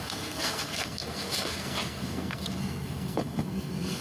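A low, steady mechanical hum, with scattered light clicks and a couple of sharper taps about three and a half seconds in.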